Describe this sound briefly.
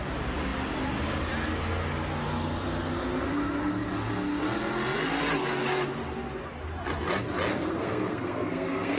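Monster truck's supercharged V8 engine revving up and down over and over as the truck drives on the arena's dirt floor.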